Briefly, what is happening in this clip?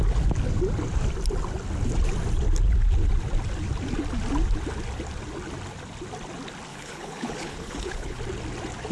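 Creek water running over a riffle: a steady rushing of flowing water.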